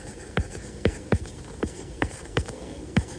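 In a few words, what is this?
stylus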